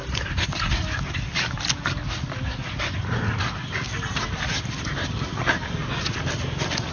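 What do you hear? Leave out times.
Dogs panting close up, with scattered sharp clicks and rustles.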